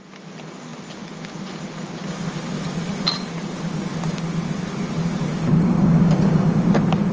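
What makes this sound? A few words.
hum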